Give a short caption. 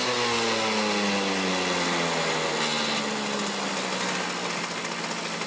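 Tuned Puch Maxi S moped's single-cylinder 50 cc two-stroke engine, with a piston window cut and a shaved cylinder head, running on its stand.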